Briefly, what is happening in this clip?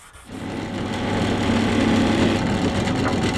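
Hand-sanding strokes along a carbon-steel knife blade clamped in a vise.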